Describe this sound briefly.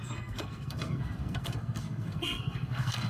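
Metal clicks and knocks of a spanner and screws being refitted to a car horn's mounting bracket, over a steady low hum.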